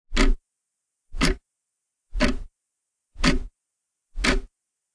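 A clock ticking once a second: six sharp, even ticks with dead silence between them.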